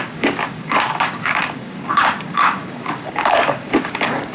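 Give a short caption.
Pomegranate arils chewed close to the microphone.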